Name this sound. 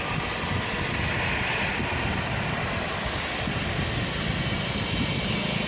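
jet airliner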